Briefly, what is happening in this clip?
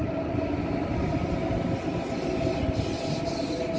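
Munich S-Bahn class 423 electric multiple units running past.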